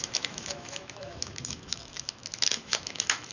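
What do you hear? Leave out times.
Foil wrapper of a Yu-Gi-Oh booster pack crinkling and tearing in the hands as the pack is opened, an irregular run of sharp crackles throughout.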